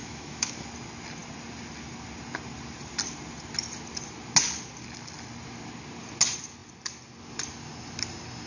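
Sharp slaps and clacks of hands catching and striking an M1903A3 Springfield drill rifle with fixed bayonet during exhibition spins and tosses, about a dozen at uneven intervals, the loudest about four and a half seconds in, over a steady low hum.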